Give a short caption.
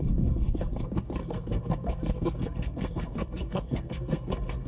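Coolant glugging in rapid even pulses as it pours from a plastic jug into a funnel on the Subaru Sambar's radiator filler, over the truck's engine idling with a steady low hum.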